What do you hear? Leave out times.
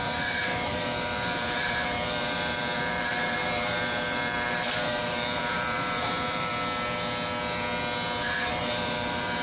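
Electric barber hair clippers with a plastic guard attached, running with a steady buzz.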